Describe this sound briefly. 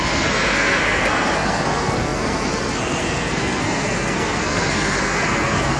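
Steady road traffic noise.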